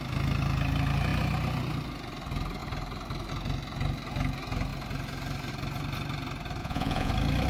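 Sonalika DI 750 tractor's diesel engine working under load on a steep sandy climb, rear wheels spinning in the sand. It runs steadily at first, then drops and runs unevenly with irregular low pulses, and grows louder again about seven seconds in.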